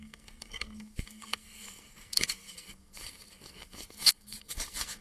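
Handling noise of a hand-held phone moving down into a concrete inspection pit: irregular rustles, scrapes and knocks, with a few sharp knocks near the end.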